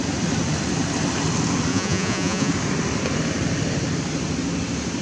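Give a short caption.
Steady motorcycle engine and road traffic noise.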